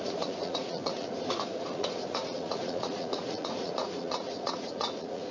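Metal ladle clanking and scraping against a wok as fried rice is stirred and tossed, about two to three strikes a second, over the steady rush and sizzle of a high-powered gas wok burner.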